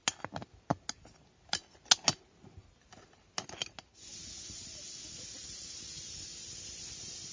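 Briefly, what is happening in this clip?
Scattered metal clicks and knocks as food is dropped into an aluminium pot and its lid is fitted and closed.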